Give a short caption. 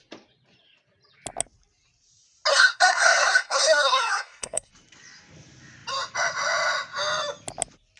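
Aseel rooster crowing again and again.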